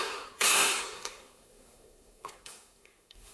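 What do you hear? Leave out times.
Hard plastic parts of a Dyson cordless-vacuum docking station being pushed, clipped and snapped together, giving a long series of sharp clicks and knocks, some single and some in quick clusters.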